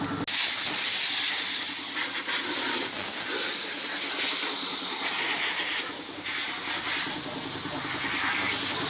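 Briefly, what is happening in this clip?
Pressure washer at work: a steady motor hum under the hiss of the water jet rinsing foam off a motorcycle.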